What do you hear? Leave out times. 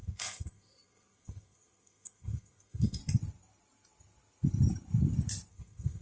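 A screwdriver and small laptop parts handled on a workbench around a laptop motherboard and its cooling fan: irregular sharp clicks and taps mixed with low knocks and thuds, coming in short uneven clusters.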